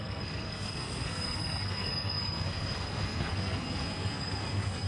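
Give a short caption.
Double-stack intermodal freight train rolling past with a steady low rumble, its wheel flanges squealing on the tight curve.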